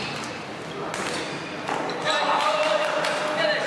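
Dodgeballs smacking and bouncing on a wooden sports-hall floor several times, with players shouting and calling out, louder from about halfway through, all echoing in the large hall.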